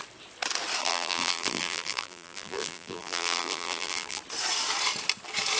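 Crab shells scraping and clattering over a metal plate in a string of bursts as handfuls of crabs are pushed off it into a clay pot of boiling gravy, with a few sharp clicks of shell on metal.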